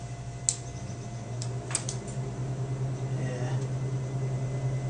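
Steady low hum of a small meeting room, with a few short clicks and paper handling in the first couple of seconds.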